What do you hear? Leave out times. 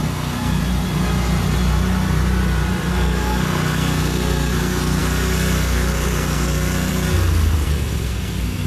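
Engine of a Cub Cadet Pro X 600 stand-on mower running with a steady hum.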